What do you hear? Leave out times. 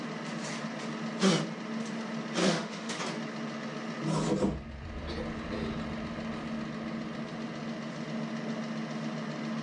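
Old metal shaper's motor running with a steady hum. Over it come a few sharp metal clanks.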